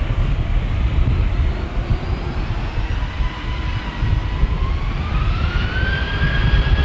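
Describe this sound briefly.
Twin CFM56 turbofan engines of a Boeing C-40C jet spooling up to takeoff power.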